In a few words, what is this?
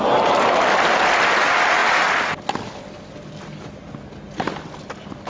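crowd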